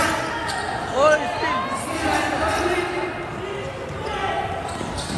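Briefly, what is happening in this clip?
Basketball game on an indoor court: the ball bouncing on the hardwood as it is dribbled up the floor.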